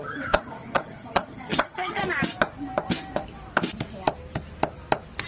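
A cleaver chopping raw pork against a wooden chopping board, mincing the meat by hand in a steady rhythm of about two to three strokes a second.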